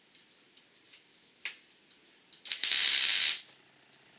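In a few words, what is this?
air tool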